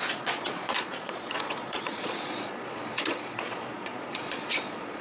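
Irregular sharp metallic clicks and clinks from hand work at a milling machine's spindle, fitting a quarter-inch roughing end mill.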